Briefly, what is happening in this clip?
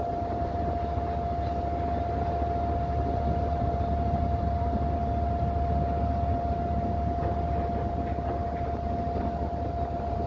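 Inboard engine of a wooden abra water taxi running steadily while the boat is underway, a low drone with a constant high whine over it.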